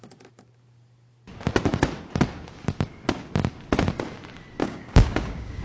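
Fireworks going off: after a few faint ticks, a fast, uneven string of sharp bangs and crackles starts about one and a half seconds in, with the loudest bang near the end.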